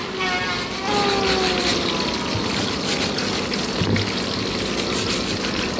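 Cleaver chopping on a thick wooden chopping block: one sharp, solid chop about four seconds in, with lighter slicing over faint background noise around it.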